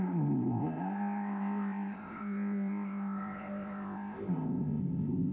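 Revolt RV400 electric motorcycle's built-in artificial engine sound, played through its speaker as the throttle is twisted. It gives a quick rev that rises and falls, then rises again and holds a steady note for a few seconds, then drops back to a low idle-like note.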